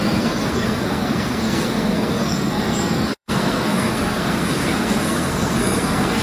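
Steady low background rumble that drops out for a moment about halfway through, with a few faint high chirps.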